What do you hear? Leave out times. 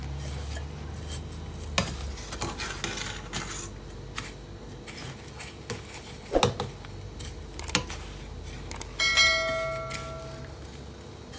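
Hands rolling dumplings through breadcrumbs in a glass bowl: scattered light knocks and clicks against the glass.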